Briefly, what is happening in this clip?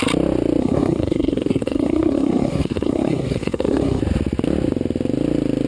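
Husqvarna TE511 dirt bike's single-cylinder four-stroke engine running under constantly changing throttle, its note rising and falling. A few sharp knocks and clatter cut through it.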